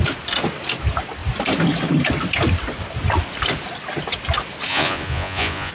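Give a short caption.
Fishing handline being hauled in hand over hand over the side of a wooden boat.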